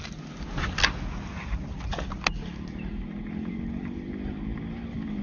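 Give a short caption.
Baitcasting rod and reel in use from a small boat.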